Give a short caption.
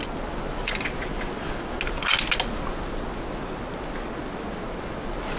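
Scattered sharp clicks and ticks over a quiet outdoor background.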